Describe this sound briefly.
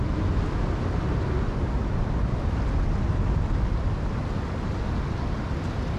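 Small waves washing up on a sandy beach, a steady rush of surf that swells louder now and then as a wave breaks, with wind rumbling on the microphone.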